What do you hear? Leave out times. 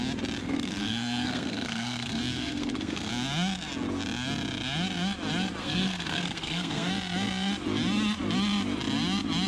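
KTM dirt bike engine revving up and down through repeated throttle changes on a rough trail.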